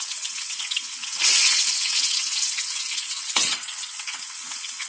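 Cornflour-coated corn kernels deep-frying in hot oil, a steady crackling sizzle that swells briefly about one and a half seconds in. One short knock comes a little past the middle.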